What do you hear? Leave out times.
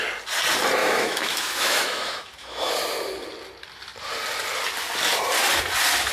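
A person breathing heavily close to the microphone, with handling rustle and a few sharp knocks.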